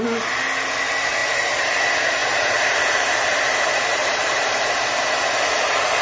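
Revlon handheld hair dryer switched on at high setting and running steadily: an even rush of blown air with a faint steady motor whine.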